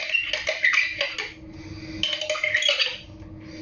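Glass jar being tapped and scraped as cranberries are emptied out of it into a pot of red cabbage: two bursts of clinking and scraping with a short lull between.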